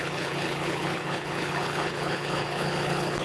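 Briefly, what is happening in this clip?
Electric scroll saw running and cutting through a wooden block.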